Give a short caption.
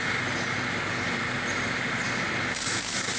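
Stainless-steel peanut powder grinding mill running with a steady motor hum, broken by five short, loud hissing bursts in the first two-thirds.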